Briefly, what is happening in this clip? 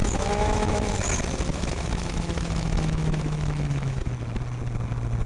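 Off-road race vehicle's engine heard from on board, its pitch rising and falling over and over as the driver accelerates and backs off around the dirt course.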